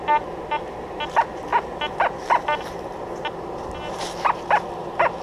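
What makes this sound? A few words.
dog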